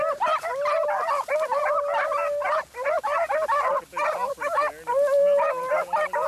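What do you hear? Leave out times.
A pack of beagles baying in full cry on a rabbit's trail: many overlapping long bawls mixed with shorter choppy barks, running without a break.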